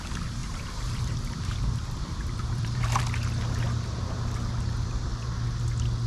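Water sloshing and dripping around a man wading waist-deep as he hauls a cast net back in by its line, with a few small splashes. A steady low hum sets in about half a second in and runs beneath it.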